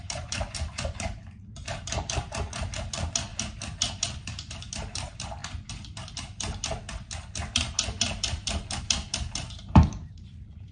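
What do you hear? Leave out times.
Whisk beating a thin egg, oil and water mix in a mixing bowl.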